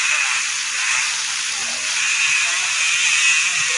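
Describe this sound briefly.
Dirt bike engines revving hard under load on a steep climb, the pitch rising and falling in bursts several times.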